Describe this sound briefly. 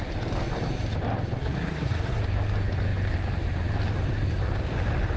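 Steady rush of wind and tyre noise from a mountain bike rolling down a dirt trail.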